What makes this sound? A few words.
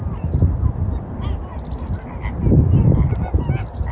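flamingo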